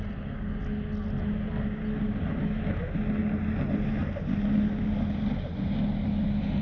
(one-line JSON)
{"title": "urk: staverse kade - the city, the country & me: beach opposite industrial harbour", "date": "2013-06-11 19:39:00", "description": "evening ambience\nthe city, the country & me: june 11, 2013", "latitude": "52.66", "longitude": "5.60", "altitude": "1", "timezone": "Europe/Amsterdam"}